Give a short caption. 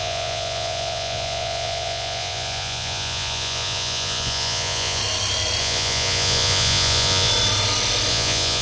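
Motor-driven dynamo test bench spinning a Jawa/ČZ dynamo.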